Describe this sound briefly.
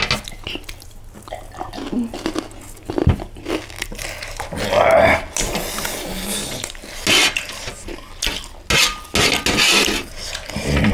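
Cutlery clicking and clinking against dishes during eating, with crunchy chewing of dry puffed-rice chatpate.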